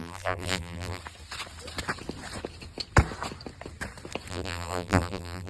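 Irregular light clicks and knocks, with two sharper, louder knocks about two and a half and four and a half seconds in.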